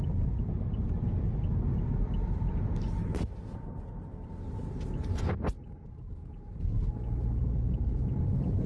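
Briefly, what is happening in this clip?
Steady low road and engine rumble inside a Toyota Kijang Innova Reborn cabin while it is driven.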